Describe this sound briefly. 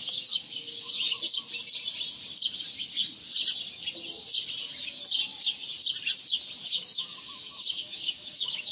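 A flock of small birds chirping continuously, many quick high chirps overlapping, with faint handling sounds underneath.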